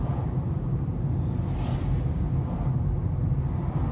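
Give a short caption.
Steady low hum of a car's engine and tyres heard from inside the moving car in city traffic, with a few brief swells from passing vehicles.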